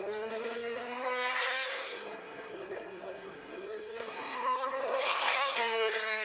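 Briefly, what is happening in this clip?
Four-stroke racing motorcycle engines at high revs.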